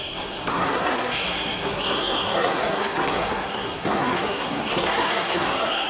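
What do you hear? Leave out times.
Squash rally: the ball is struck by rackets and thuds off the court walls again and again, with short high squeaks from the players' court shoes on the wooden floor.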